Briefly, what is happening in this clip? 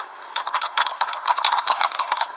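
Typing on a keyboard: fast, irregular key clicks in runs, with short pauses between them.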